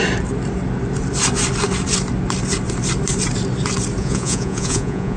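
A stack of Topps baseball cards being thumbed through in the hands, each card sliding off the next: faint, scattered soft clicks and rubs of card stock, with one sharper tick about two and a half seconds in.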